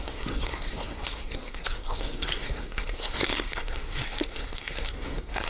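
Close-up biting and chewing of a leaf-wrapped piece of smoked pork belly: irregular crisp crunches and crackles, loudest about halfway through and again near the end.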